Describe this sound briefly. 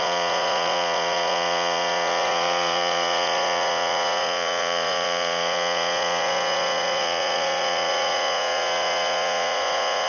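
SIM 2b 2.7 cc model diesel engine, a long-stroke side-port two-stroke, running steadily while turning a propeller. It holds one even pitch throughout.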